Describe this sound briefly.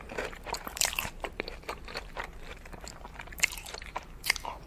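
Chewing a grilled cheese sandwich: irregular crunching and mouth clicks.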